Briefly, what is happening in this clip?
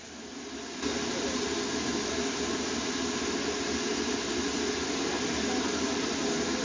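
Steam locomotive blowing off steam.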